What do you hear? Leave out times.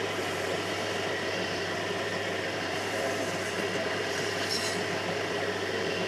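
Linisher (belt sander) running steadily while a workpiece's corners and edges are rounded against the belt.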